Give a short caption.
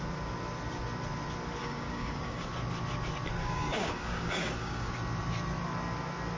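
Steady mechanical hum with a faint constant whine.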